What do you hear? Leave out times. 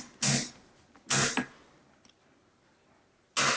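Antique brass pinwheel mechanical calculator worked by hand: faint clicks of the setting levers.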